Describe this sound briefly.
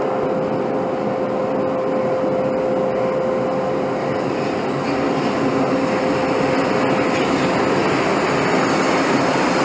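ÖBB Class 1044 electric locomotive passing slowly at close range.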